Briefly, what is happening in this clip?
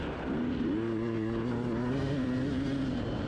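Dirt bike engine ridden hard on a trail, its revs rising and falling with the throttle.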